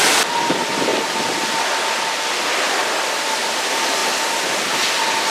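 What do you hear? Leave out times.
Category 4 hurricane eyewall winds and rain blowing hard, with gusts hitting the microphone.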